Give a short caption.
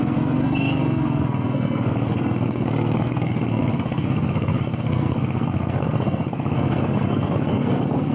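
Royal Enfield single-cylinder motorcycle engine running under way, heard from the rider's seat, its note rising and falling a little with the throttle over rough unpaved road.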